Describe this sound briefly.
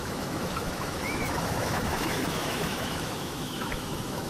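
Ocean waves washing on a shore.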